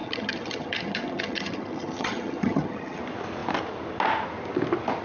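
Light clicks and knocks of hands and utensils handling food and containers, irregular, with one louder knock a little past the middle that rings briefly.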